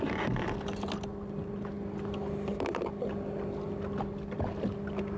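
Steady low hum of the boat's motor, with scattered clicks and knocks as a catfish trotline and its tackle are hauled in by hand over the side; the sharpest knock comes about three seconds in.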